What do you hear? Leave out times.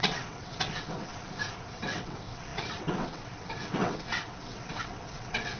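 Metal spatula stirring and scraping fried rice around a hot wok at a fast pace, with steady sizzling and irregular clinks and scrapes of metal on the wok.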